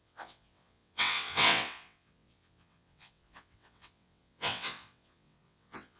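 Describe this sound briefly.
Hands stretching, folding and pulling apart soft rainbow-striped clay, which gives sticky crackling and tearing sounds in scattered bursts.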